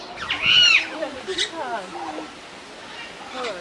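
A bird's loud squawk lasting about half a second near the start, followed by softer, lower calls.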